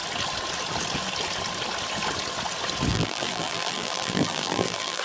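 Water running and splashing steadily, an even hiss, with three low thumps in the second half. The sound stops suddenly at the end.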